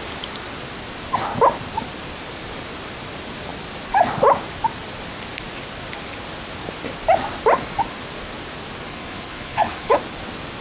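A sleeping dog talking in his sleep while dreaming: four short clusters of soft whimpers and yips, a few seconds apart.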